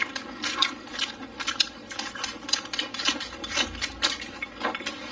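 Close-up chewing of a mouthful of sauce-mixed rice: a string of small irregular mouth clicks, several a second.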